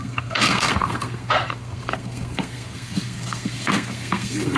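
Zuru Robo Alive robotic angelfish toy swimming in a plastic tub of water: faint splashing and irregular light ticks as its tail flaps, over a low steady hum.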